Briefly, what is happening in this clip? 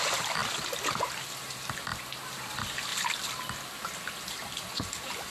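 Creek water splashing and sloshing as a person wades and drags brush through it, with scattered snaps and knocks.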